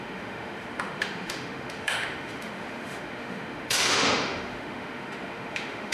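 A Brocock Bantam .25 PCP air rifle is cocked with a few light metallic bolt clicks. About three and a half seconds in it fires: a sharp crack with a short rush of escaping air that fades within a second. Two more bolt clicks follow near the end.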